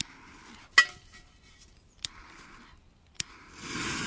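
A lighter struck four times to light the fuse of an Achtung firecracker: sharp clicks about a second apart, the second with a brief metallic ring. A short hiss starts near the end.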